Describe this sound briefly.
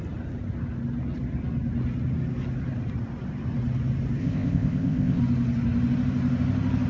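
Nissan Armada's 5.6-litre V8 running at low revs as the SUV crawls over dirt mounds, growing louder as it comes closer.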